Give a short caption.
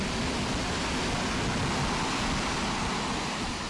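Freight train wagons rolling past close by: a loud, steady rumble of steel wheels on the rails.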